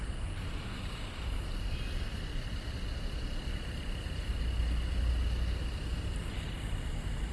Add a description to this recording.
Frogs calling, Sony PCM D50 + Soundman OKM II